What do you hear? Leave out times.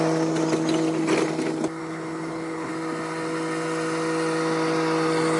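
Small tractor engine pulling a barrel train, running with a steady droning hum.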